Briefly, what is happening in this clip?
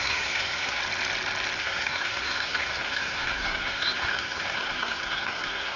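Butter sizzling faintly in a stainless steel pot on an induction hob, a soft steady hiss with small crackles, as the block starts to melt at the bottom.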